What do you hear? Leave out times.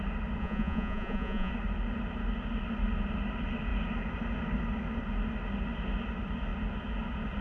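Steady road noise inside a car cruising at highway speed: an even, low-heavy roar of tyres and engine with no distinct events.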